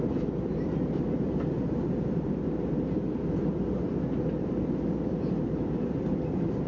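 Steady cabin drone inside an Airbus A321 airliner in flight: engine and airflow noise from a seat over the wing, a deep, even rumble that does not change.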